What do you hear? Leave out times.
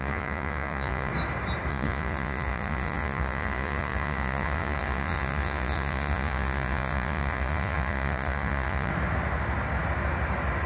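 Steady low drone of a towboat's diesel engines as it pushes barges along the river, even in level throughout.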